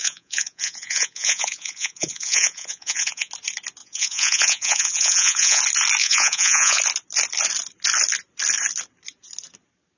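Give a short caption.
Plastic packaging crinkling and rustling as it is handled.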